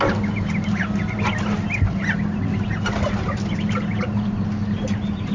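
Domestic chickens clucking in the background, with scattered short bird calls, over a steady low hum; a single sharp click about a third of half a second in.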